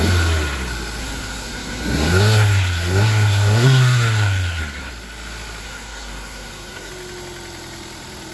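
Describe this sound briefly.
Kia Sportage 1.6 GDI petrol four-cylinder engine idling steadily.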